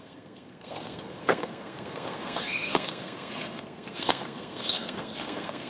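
Footsteps and rustling, with scattered light clicks and a louder scraping rustle about halfway through.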